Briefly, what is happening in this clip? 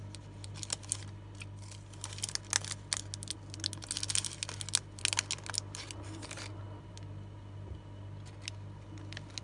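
Chocolate wrappers of foil and red metallic film crinkling and rustling as they are handled and unwrapped.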